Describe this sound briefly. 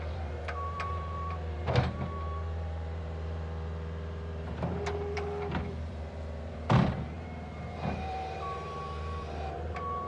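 Caterpillar 246C skid steer's diesel engine running steadily as the machine drives over rough ground, with its backup alarm beeping in several spells and about four sharp clanks from the machine.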